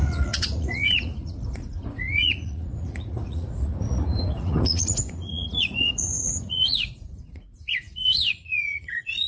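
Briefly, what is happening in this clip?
Caged tledekan gunung (hill blue flycatcher) singing: bursts of very high, quick whistled notes, many sliding down in pitch, separated by short pauses.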